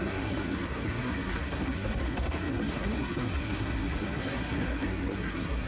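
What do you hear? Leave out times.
Tank cars of a CSX freight train rolling past close by.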